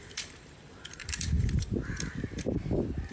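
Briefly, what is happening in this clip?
Small plastic toy trucks being handled.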